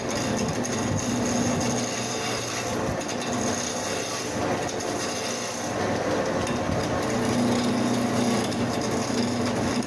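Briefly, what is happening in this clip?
A wood lathe spinning a long wooden log while a hand-held chisel cuts into it, giving a steady scraping hiss over the machine's hum.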